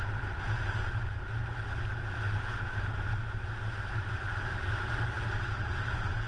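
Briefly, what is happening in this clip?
Car driving at a steady speed, heard through a camera mounted outside on the bonnet: dense wind rumble and tyre-on-asphalt road noise, with a steady engine hum underneath and no change in pace.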